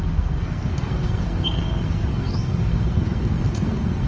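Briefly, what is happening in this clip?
Outdoor ambience: a steady low rumble.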